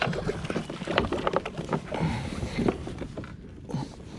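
Irregular knocks, clicks and rattles of gear being handled on a plastic fishing kayak, with water moving against the hull.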